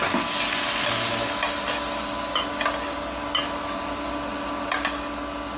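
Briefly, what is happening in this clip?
Oil sizzling in a hot non-stick frying pan, thinning out, as a wooden spatula scrapes stir-fried vegetables out onto a plate.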